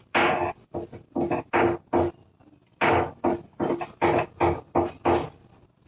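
About a dozen short scraping strokes in quick, uneven succession over about five seconds.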